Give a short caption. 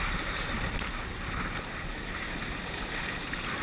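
Northshore Atlantic sea kayak under paddle in choppy sea: steady splashing and lapping of water from the paddle strokes and the hull, with wind.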